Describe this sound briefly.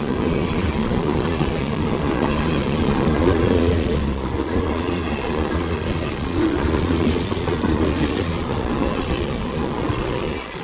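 CSX mixed freight train's boxcars, tank cars and covered hoppers rolling past, a steady rumble of steel wheels on rail with clacks as the wheels cross rail joints.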